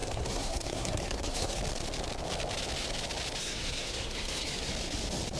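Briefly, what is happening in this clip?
Go-kart engine running at speed through a lap, largely buried under heavy wind noise on the onboard microphone.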